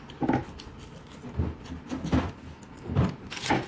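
Skewers clinking and knocking against plates as a handful is pulled from a serving platter and laid on a plate: about six short, separate knocks.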